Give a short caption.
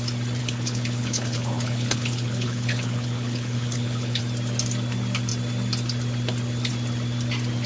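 Pork leg deep-frying in hot oil in a wide pan, the oil crackling and spitting in quick pops as the skin crisps in the oil's remaining heat after the flame is switched off.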